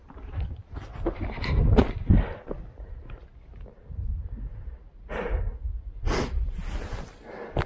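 Irregular footsteps and rustling through wet grass and brush, over a faint low rumble.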